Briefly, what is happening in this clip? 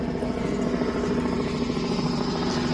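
Helicopter hovering low overhead: steady rotor and engine noise with a thin high turbine whine, its tone sweeping slowly as it shifts position.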